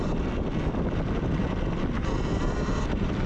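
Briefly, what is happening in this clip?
Wind rush over the microphone and tyre noise while riding a Talaria Sting electric dirt bike, with a faint electric-motor whine that rises and falls with speed.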